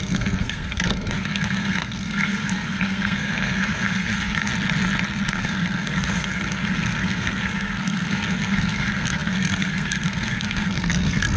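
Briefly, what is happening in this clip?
29er mountain bike rolling along a dry dirt trail.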